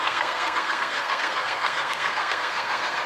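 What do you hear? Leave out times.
HO scale model passenger train running on the track: a steady rolling noise from the cars on the rails.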